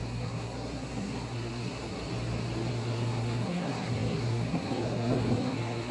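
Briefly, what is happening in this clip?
Tokyo Metro Hibiya Line subway train pulling out of the station platform: a low electrical hum with running noise that grows steadily louder as the train picks up speed.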